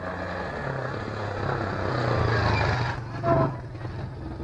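Small motorcycle engine passing by, growing louder until about three seconds in and then fading, with a brief louder sound about three and a half seconds in.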